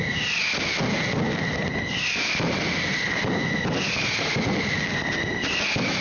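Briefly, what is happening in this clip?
Mascletà firecrackers going off in a dense, continuous barrage, the bangs merging into one loud unbroken rattle.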